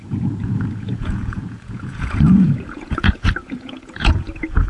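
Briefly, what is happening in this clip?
Muffled underwater sound from a GoPro in its waterproof housing, hanging on a magnet-fishing rope as it is dragged through a dock: uneven low rumbles of moving water, broken by many sharp knocks and clicks.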